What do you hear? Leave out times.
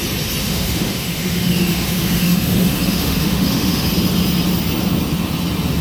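Amtrak passenger train cars rolling past on the rails with a steady rumble and thin high wheel squeals now and then.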